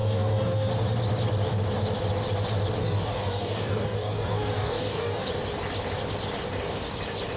東里村, Fuli Township - Birdsong
After the rain, Birdsong, Traffic Sound
Zoom H2n MS +XY